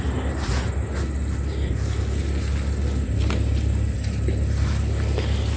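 Footsteps and rustling through grass and garden plants, faint, over a steady low rumble.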